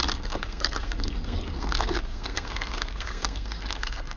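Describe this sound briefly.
A cookie packet crinkling and rustling in the hand, shaken to call the dogs with the sound of food.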